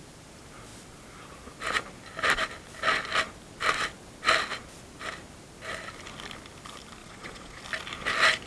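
Paper snack wrapper crinkling as it is handled, a run of short rustles about two a second, fading for a while and picking up again near the end.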